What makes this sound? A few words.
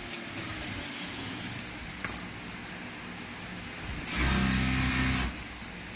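sewing machine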